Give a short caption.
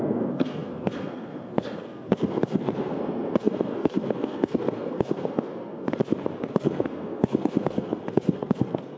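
Fireworks display.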